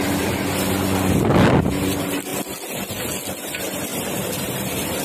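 Steady rushing noise with a low hum from a stall kitchen's wok stoves. It swells loudest about a second in, then eases back.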